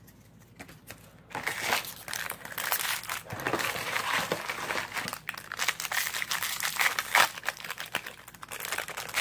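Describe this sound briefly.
The wrapper of a Topps Series 1 baseball card pack being torn open and crinkled by hand.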